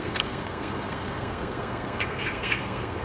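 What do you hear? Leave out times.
Paper pages of a handmade scrapbook being turned by gloved hands: short rustles and scrapes.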